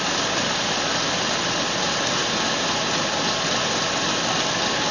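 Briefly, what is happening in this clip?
E-rickshaw electric motor running steadily at speed on a generator test rig: an even hum with several steady whining tones.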